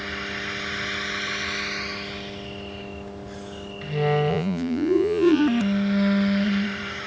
Maribor, Slovenia - Free clarinet jamming with cricket and transformer
No processing, just raw sounds from abused clarinet along with a cricket and electric transformer station and some traffic.